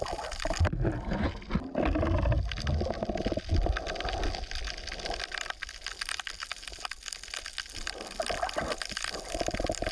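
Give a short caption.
Water heard underwater, muffled through the camera housing.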